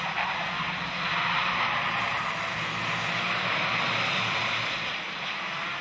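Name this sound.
racing kart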